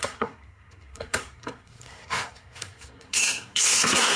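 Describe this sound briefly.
Hand chisel paring a hinge mortise in pine: a series of short, sharp scraping strokes, some with a squeak.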